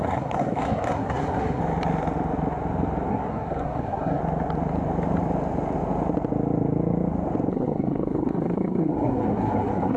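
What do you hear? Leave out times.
Enduro motorcycle engine running while riding off-road, its pitch rising and falling with the throttle.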